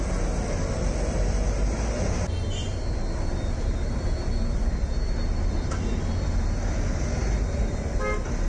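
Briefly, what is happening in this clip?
Steady engine and road rumble inside a moving city bus.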